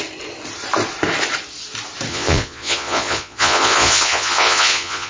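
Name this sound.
plastic packaging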